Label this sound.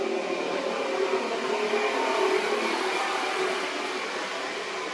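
engine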